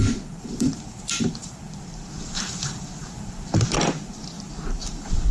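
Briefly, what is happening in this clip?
Several sharp metallic clicks and knocks at irregular intervals.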